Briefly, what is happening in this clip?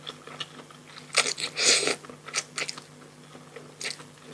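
Close-miked mukbang eating: steady chewing with small wet clicks and crunchy bites of a spicy rice-noodle papaya salad with raw shrimp and fresh vegetables.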